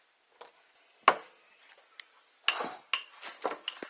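Handling noise on a kitchen counter: a few separate knocks and clinks, then a quick run of them in the second half, like a bowl and the phone being moved about.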